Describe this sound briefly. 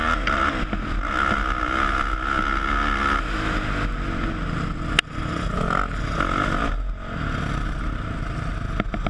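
Sport quad (ATV) engine running under throttle while being ridden over sand, its pitch rising and falling with the throttle, heard close up from the rider's helmet.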